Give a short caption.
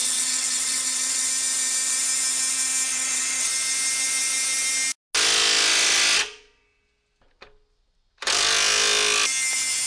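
DeWALT DCF891 half-inch mid-torque impact wrench hammering a 12-inch by half-inch lag bolt into a wooden beam, running under load at a steady pitch.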